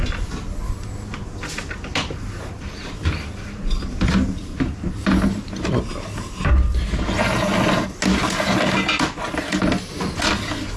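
Black plastic waterproof hard case being handled: scattered clicks and knocks as its lid is opened and a cable is fed inside, the loudest knock about eight seconds in.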